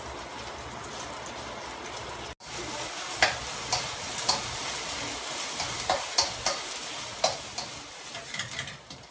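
Thinly sliced marinated beef sizzling in vegetable oil in a wok over high heat, with a steady hiss that breaks off for an instant about two and a half seconds in. In the second half, the tongs click and scrape against the wok a dozen or so times as the beef is turned, and the sizzle fades out near the end.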